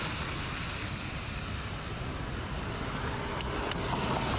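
Steady wind rumble on the microphone and road hiss while an e-bike is ridden through steady rain, with two light ticks near the end.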